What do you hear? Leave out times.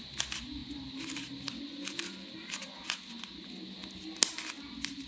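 Stickerless 3x3 Rubik's cube being turned by hand: irregular plastic clicks and clacks as its layers turn and snap into place.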